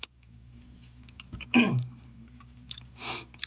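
A person's short wordless vocal sound about one and a half seconds in, falling steeply in pitch, and a brief breathy burst over a second later, with small mouth clicks and a steady low hum.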